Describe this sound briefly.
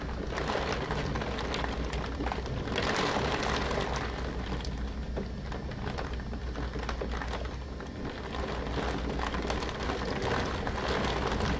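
Heavy thunderstorm rain beating on window glass.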